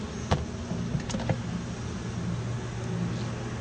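A steady low mechanical hum, with a few light clicks and knocks about half a second in and again around one and a half seconds in.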